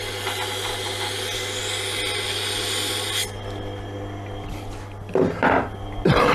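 Tormek wet grinder's motor humming while a kitchen knife is ground on its 1000-grit CBN wheel: a steady scraping hiss that stops suddenly about three seconds in as the blade comes off the wheel. The motor keeps running under a few loud knocks and handling noises near the end.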